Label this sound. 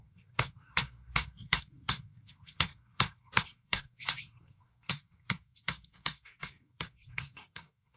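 hammer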